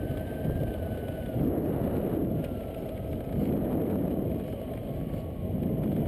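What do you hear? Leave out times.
Automatic scooter riding along.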